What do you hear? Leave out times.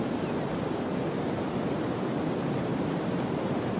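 Blizzard wind blowing steadily through a forest, an even rushing noise with no gusts or breaks.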